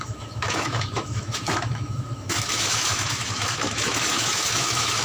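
Thin black plastic bag rustling and crinkling as a hand rummages inside it, continuous from about halfway through; before that, a few short crackles of packaging being handled.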